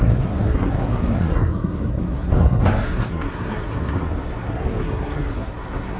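Wind buffeting the microphone: a gusty rush, heaviest in the low end, swelling and easing from moment to moment.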